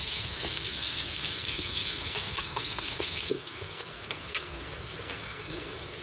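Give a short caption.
Tap water running into a hammered copper sink basin while hands wash under it with a bar of soap, with a few small knocks and taps.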